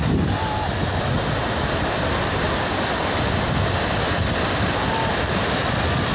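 Sea surf breaking and washing over a shallow sandy beach: a steady, even rush of water noise.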